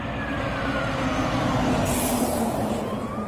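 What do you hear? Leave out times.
Fire engines' sirens on an emergency run: rising-and-falling wail sirens, more than one at once.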